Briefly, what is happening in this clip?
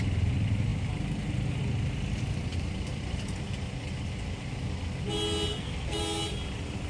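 Street traffic.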